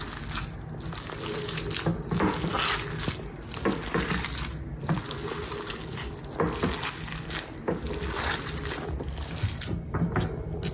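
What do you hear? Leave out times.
A hand kneading raw ground beef with egg and herbs in a ceramic bowl.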